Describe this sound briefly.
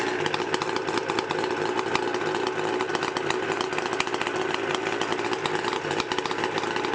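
Kawasaki H2 air-cooled three-cylinder two-stroke engine running steadily through its chrome expansion-chamber exhausts.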